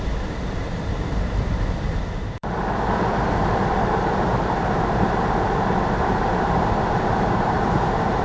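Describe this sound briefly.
Car road noise heard from inside the car: steady engine and tyre rumble.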